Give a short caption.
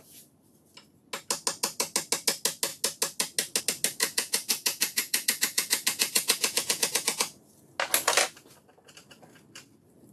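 A metal tool scraping rapidly back and forth along the rusted steel beam of an old Helios vernier caliper, working at the rust.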